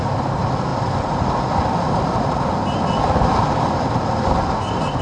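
Motorcycle running at road speed, heard from the rider's own bike: a steady mix of engine and wind noise. Faint short high beeps come once about halfway through and in a quick run near the end.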